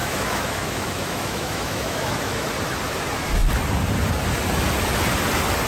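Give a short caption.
Steady rush of water in a shallow wave pool, washing and splashing around waders.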